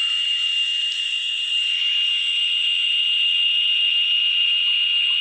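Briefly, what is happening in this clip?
Moza Slypod E motorized slider's motor driving its telescoping barrel out.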